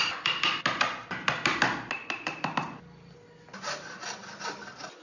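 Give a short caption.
Wood chisel cutting into a small wooden block.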